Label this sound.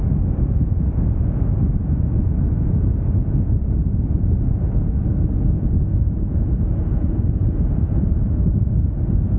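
wind noise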